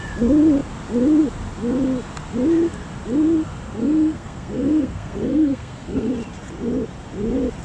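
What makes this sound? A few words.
pigeon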